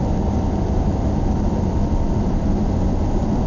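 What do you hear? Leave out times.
Car driving slowly on city streets: steady low engine and tyre rumble.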